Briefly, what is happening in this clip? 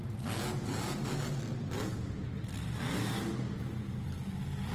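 Monster truck engine revving hard, its pitch climbing and dropping back again and again as the throttle is worked.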